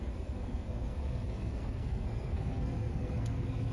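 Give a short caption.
Combine harvester running steadily while harvesting soybeans.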